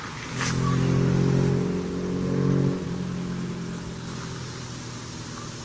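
A motor vehicle's engine running, a steady low drone. It comes in suddenly about half a second in, drops sharply near the three-second mark, then fades away.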